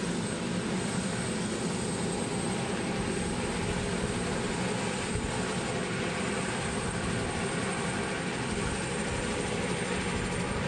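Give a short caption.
Sikorsky S-76 helicopter's twin turboshaft engines running on the ground with the main and tail rotors turning, a steady loud rush with a high turbine whine on top.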